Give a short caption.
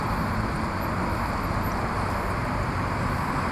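Steady rushing of wind over a bicycle helmet camera's microphone as the bike rolls slowly along, with a faint low hum underneath.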